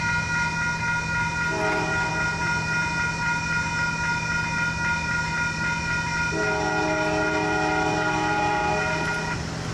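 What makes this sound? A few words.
train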